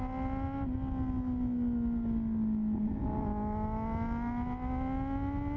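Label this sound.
motorcycle engine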